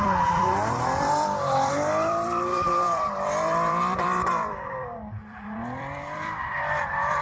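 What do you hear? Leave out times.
Nissan 370Z NISMO's naturally aspirated V6 revving up and down again and again as it drifts, its rear tyres squealing in a long, steady skid.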